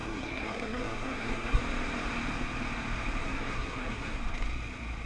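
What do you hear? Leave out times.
Dirt bike engine running on the trail, its pitch rising and falling as the throttle is opened and closed, with rattle and clatter over the rough ground.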